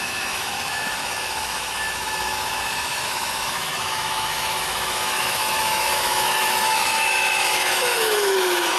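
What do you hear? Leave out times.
Small electric motor of a Nikko Sea Racer RC speedboat running with a high-pitched whine.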